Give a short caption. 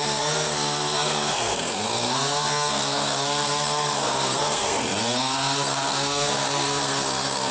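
Engine of a portable band sawmill running.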